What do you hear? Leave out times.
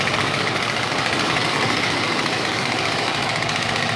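A motor or engine running steadily, with a fast even pulse beneath a broad hiss.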